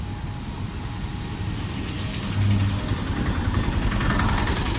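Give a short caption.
Road traffic noise.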